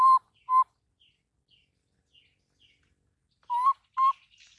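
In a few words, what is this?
animal call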